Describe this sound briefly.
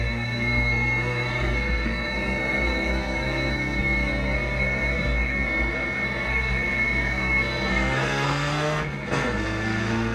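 Chevrolet Cavalier street stock race car's engine, heard from inside the cockpit, running hard at steady high revs.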